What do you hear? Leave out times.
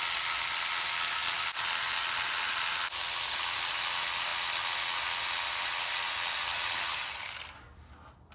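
Cordless electric ratchet running as it backs out the 8 mm water-pump bolts: a short burst.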